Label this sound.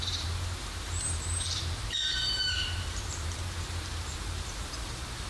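woodpecker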